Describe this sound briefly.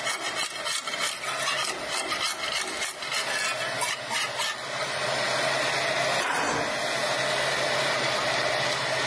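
Steady whirring hum of a MakerBot Replicator 2 3D printer's fans running.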